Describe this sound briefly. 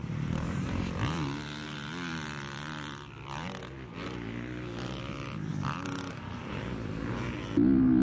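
Honda four-stroke motocross bike engine revving up and down hard as it is ridden around a dirt track.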